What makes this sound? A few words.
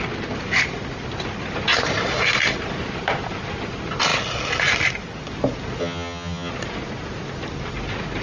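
match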